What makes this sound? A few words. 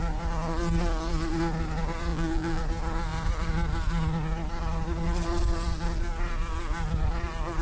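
wasp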